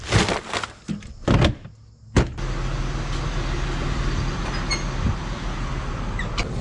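A few knocks and bumps of things being handled, then, after a sharp click about two and a half seconds in, a steady low machine hum with a noisy hiss.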